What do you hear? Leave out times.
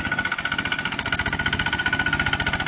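Engine of a two-wheel walking tractor running steadily under load as its cage wheels churn through a flooded rice paddy.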